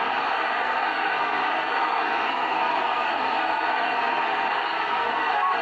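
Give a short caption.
Steady static hiss from an 11-metre band transceiver's speaker, receiving on lower sideband with no station coming through.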